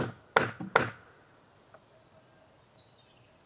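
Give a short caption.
Claw hammer striking the wooden deck framing.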